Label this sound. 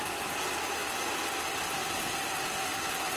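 car engine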